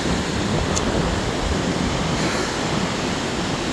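Ocean surf breaking and washing up a sandy beach, a steady rushing wash, with wind buffeting the microphone.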